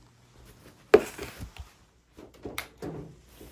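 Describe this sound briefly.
Household knocks and clatter in a small room.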